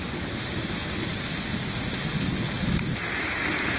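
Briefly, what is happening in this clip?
Steady rain in a thunderstorm.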